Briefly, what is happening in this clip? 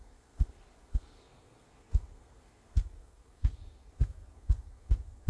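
Male ruffed grouse drumming, beating its wings in a display.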